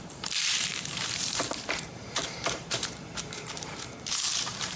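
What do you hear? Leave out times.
Hands patting dry spice rub onto raw steaks on a wire cooling rack over parchment paper: many small clicks and crackles as loose rub and pepper flakes drop onto the paper.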